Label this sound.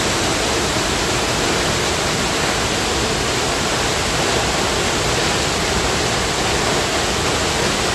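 waterfall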